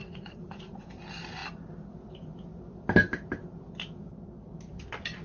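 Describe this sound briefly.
Plastic measuring spoons on a ring clicking together, with scraping and tapping as a dry ingredient is scooped from a can and tipped into a ceramic mug of batter.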